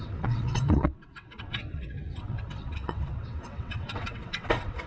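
Hand ratchet clicking in short runs, with metal tools clinking, as a suspension bolt is turned.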